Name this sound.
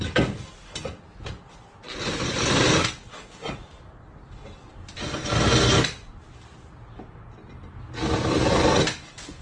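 drill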